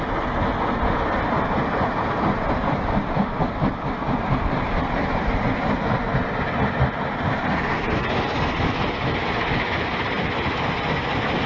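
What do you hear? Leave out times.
Belt conveyor carrying crushed stone, running over its rollers: a loud, steady rumbling clatter of the moving belt and stone.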